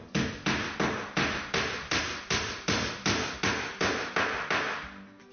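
Hammer driving a 1-inch nail into the stacked countertop panels: a quick, even run of about fourteen blows, roughly three a second, stopping about four and a half seconds in.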